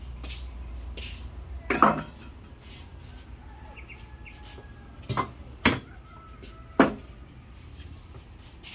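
Metal cookware clanking: a pot, its lid and feeding bowls knocked and set down, giving four sharp clanks with a short ring, the first about two seconds in and the others a few seconds later.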